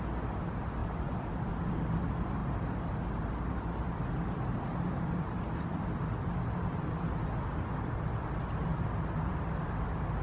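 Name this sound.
insects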